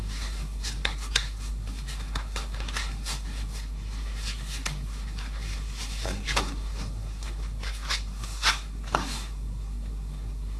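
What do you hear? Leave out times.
A paper CD booklet and card inserts being leafed through and handled: soft paper rustles and a few light taps.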